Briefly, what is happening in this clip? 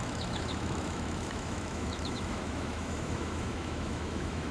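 Steady low outdoor background rumble.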